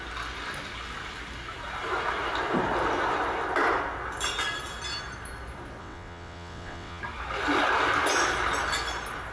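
Electroacoustic score of rushing, water-like noise that swells and fades twice. A sharp knock tops the first swell, and high glassy clinks follow each swell.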